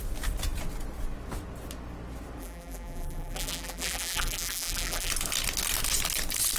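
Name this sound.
card pack wrapper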